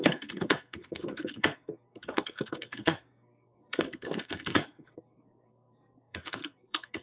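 Typing on a computer keyboard: quick runs of key clicks in three bursts, with short pauses between them.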